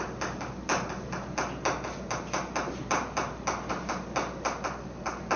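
Chalk on a chalkboard as a line of characters is written: a quick, uneven run of sharp taps and short scrapes, several a second.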